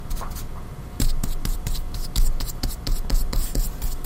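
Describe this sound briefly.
A flat paintbrush dabbing and stroking acrylic paint on paper and on a palette, a run of irregular scratchy brushing sounds and small taps.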